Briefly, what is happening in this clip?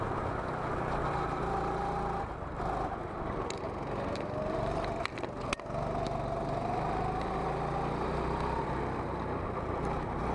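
A go-kart's small engine running hard, heard from the driver's seat.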